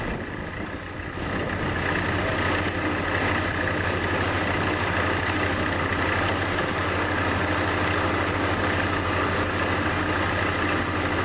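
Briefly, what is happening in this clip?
Loud, steady running of a truck-mounted drilling rig at work. It is fed 400 psi air by a Vesta VA650X2 diesel-driven portable screw compressor, with a steady deep hum under a dense mechanical noise.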